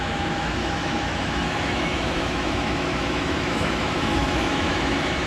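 Steady whir of an open-case desktop PC running: its cooling fans, led by a copper CPU cooler's fan and two GeForce 8800 GTS graphics card coolers, with faint steady tones in the hum.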